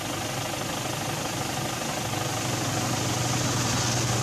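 An engine running steadily with a low hum, growing louder over the last couple of seconds as if coming closer.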